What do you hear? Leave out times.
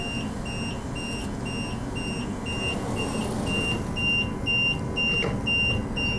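Door-closing warning beeper on a Transperth Bombardier B-series electric multiple unit.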